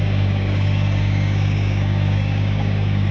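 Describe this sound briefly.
Vermeer CTX mini skid steer's engine running steadily and loud.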